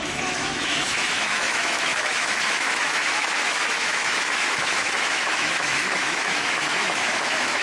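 Audience applauding: the clapping swells about half a second in and holds steady, as the last of a sung piece fades at the start.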